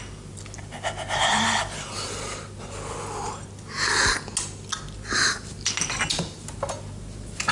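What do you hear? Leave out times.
A man noisily sipping and slurping coffee from a small cup, in several breathy sips with gasps between them, and light clicks of cup and saucer. A steady low hum sits under it all.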